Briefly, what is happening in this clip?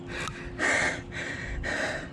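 A runner breathing hard straight after an all-out 1 km effort.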